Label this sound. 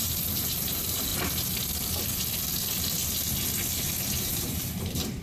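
hiss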